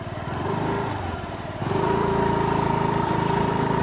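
Motor scooter engine pulling away, getting louder, then stepping up to a steady higher pitch of acceleration about two seconds in.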